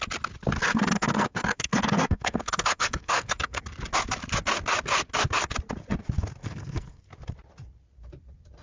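Notched steel trowel scraping thinset mortar across the back of a large tile in quick repeated strokes, stopping about five and a half seconds in.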